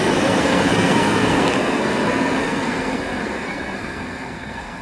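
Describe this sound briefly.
The box wagons of a stone freight train running past on the rails, a dense rolling wheel-on-rail noise.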